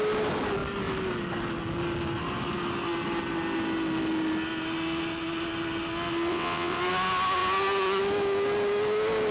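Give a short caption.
BMW S1000RR superbike's inline-four engine running hard at high revs on track, its note drifting up and down as the bike accelerates and eases off.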